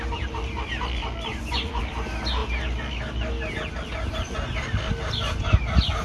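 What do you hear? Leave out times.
Chickens clucking busily, with a rooster crowing now and then.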